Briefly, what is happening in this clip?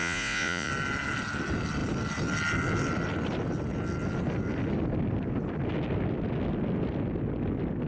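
Skoda Fabia rally-slalom car's engine revving up and down as the car is driven hard through a cone slalom, with wind rumbling on the microphone.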